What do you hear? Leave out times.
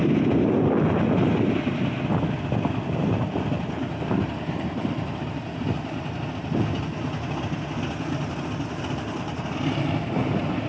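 Pakistan Railways GEU-40 diesel-electric locomotive rolling slowly past at close range: a steady engine rumble with scattered knocks from the wheels on the rails.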